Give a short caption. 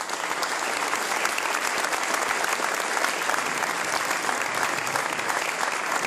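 Crowd applauding.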